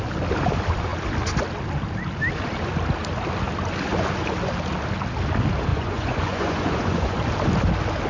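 Small waves washing and lapping steadily on a shallow beach, with a few faint clicks over it.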